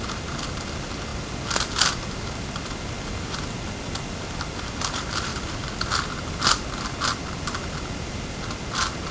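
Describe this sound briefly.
Layers of a 5x5x5 Rubik's cube being turned by hand, making scattered plastic clicks and clacks at irregular moments, some in quick pairs.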